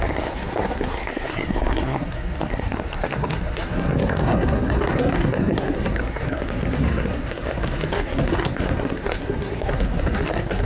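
Hail falling hard: a dense, irregular patter of sharp ticks from hailstones striking the ground and nearby surfaces, over a steady hiss.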